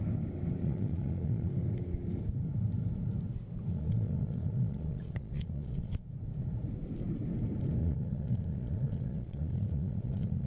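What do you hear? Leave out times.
Underwater recording noise: a steady low rumble, with a few faint sharp clicks here and there.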